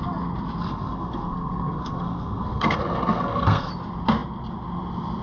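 A few short knocks and clacks of things handled on a shop counter, three of them close together about halfway, the middle one the loudest, over a steady low hum.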